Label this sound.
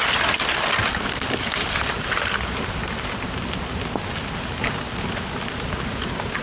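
campfire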